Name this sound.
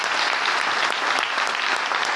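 audience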